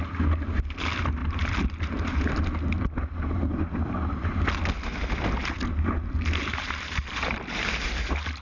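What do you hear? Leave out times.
Seawater sloshing and splashing close against an action camera on a surfboard as a surfer paddles, his arm strokes slapping the water, over a constant low rumble of water and wind on the microphone.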